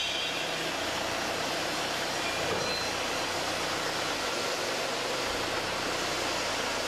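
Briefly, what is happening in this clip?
Steady machinery and engine noise in a large metal shed, with a few sharp knocks.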